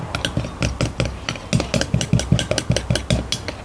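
A spoon stirring slime in a small glass bowl, clinking and tapping against the glass in quick irregular strokes, several a second.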